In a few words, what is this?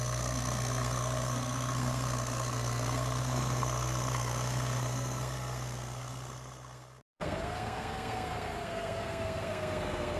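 engine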